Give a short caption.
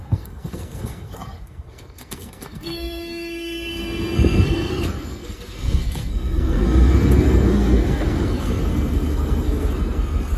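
Early-1990s Mercedes-Benz straight-six engine being started: a brief steady tone.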